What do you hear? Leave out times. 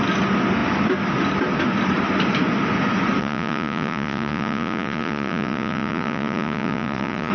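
Steady drone of factory machinery, with a constant low hum and a higher steady whine; a few faint clicks sit under it.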